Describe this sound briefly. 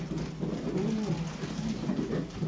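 Indistinct women's voices talking in the background, low and muffled, with no clear words.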